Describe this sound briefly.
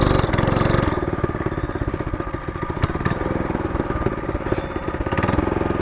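Trailmaster MB200 minibike's small single-cylinder engine running steadily under way, its note rising and dipping a little with the throttle.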